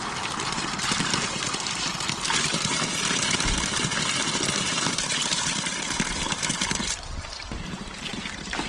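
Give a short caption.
Spring water pouring in a thin stream from a metal pipe spout and splattering on the stones below, over a steady rushing noise.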